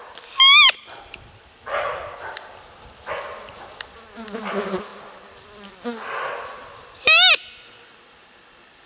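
Roe deer call (hunter's lure) blown twice, about half a second in and again near the end: short, loud, high squeaks that rise and then fall in pitch, imitating a roe deer to draw a rutting buck. Flies buzzing softly in between.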